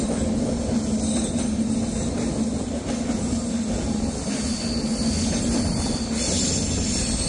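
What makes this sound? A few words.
train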